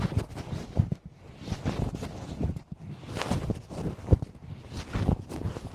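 Swishes of a karate uniform's sleeves as a low block and an inside knife-hand block are repeated, coming as a string of irregular rustles about once a second with a few soft knocks.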